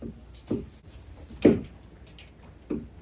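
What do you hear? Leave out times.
Irregular knocks and clunks, about a dozen spread unevenly through the stretch, from 8/3 electrical cable being handled and fastened up along basement ceiling joists.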